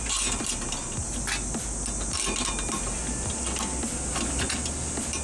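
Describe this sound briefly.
Light, irregular metal clinks and taps as the stainless steel rotor parts of a speed mill (grinder) are handled and fitted by hand, over a steady high drone of insects.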